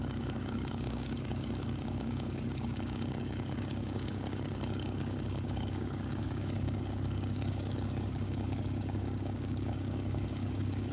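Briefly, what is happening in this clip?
P-51 Mustang's V12 piston engine starting.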